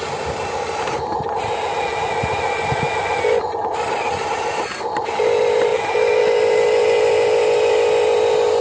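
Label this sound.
RC motor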